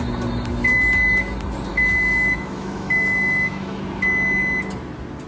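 GE over-the-range microwave oven finishing its cooking cycle: it runs with a steady low hum, and about half a second in it gives four long, evenly spaced high beeps, the end-of-cycle signal. The hum stops about four and a half seconds in.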